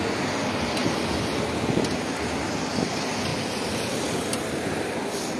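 Steady street traffic noise from cars driving on a busy road, with wind rumbling and buffeting on the moving phone microphone.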